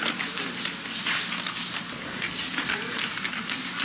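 Poker chips clicking against each other as they are handled at the table: a light, irregular clatter of sharp clicks, several a second.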